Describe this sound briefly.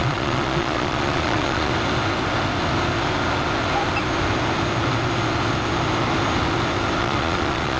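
Steady vehicle noise: a heavy truck engine idling close by, with freeway traffic going past.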